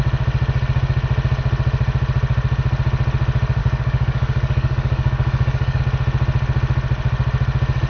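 An engine idling close by, with a steady, rapid, even pulse.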